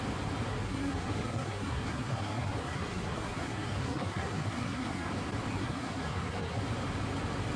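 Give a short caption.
A car's ventilation fan blowing air through the dashboard vents: a steady, unchanging rush of air, heaviest in the low range.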